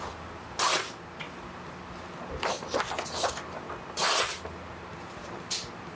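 A freshly sharpened kitchen knife slicing through a hand-held sheet of paper, with paper rustling: several short hissy swishes, the loudest about a second in and about four seconds in. This is a paper test of the edge's sharpness.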